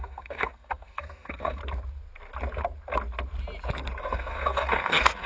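Ocean water slapping and splashing against a surfboard on choppy swell, close to the water's surface, with an irregular low rumble of water buffeting the board-mounted camera.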